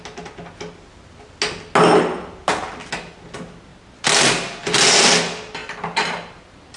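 Metal tools and parts being worked at a motorcycle's rear wheel and sprocket: a quick run of light clicks, then several loud scraping, clattering bursts with small knocks between.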